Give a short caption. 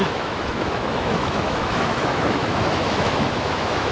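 Sea waves washing over and breaking against shoreline rocks, with wind buffeting the microphone.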